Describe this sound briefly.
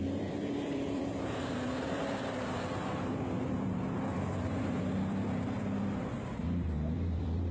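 A car engine running steadily.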